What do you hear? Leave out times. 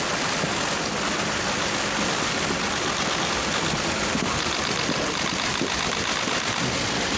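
Camera shutters of press photographers clicking in rapid bursts over a steady hiss of crowd and street noise.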